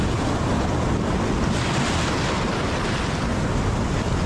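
Ocean surf washing and foaming in the shallows, a steady loud rush of breaking waves, with wind noise on the microphone.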